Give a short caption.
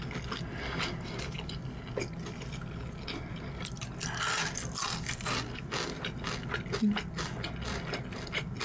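A person chewing large shrimp nigiri close to the microphone: soft wet chewing with many small mouth clicks and smacks, bunched into a few louder clusters.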